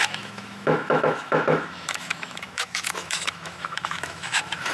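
Knuckles knocking on a front door, about five quick raps starting about a second in, followed by lighter clicks and rustling.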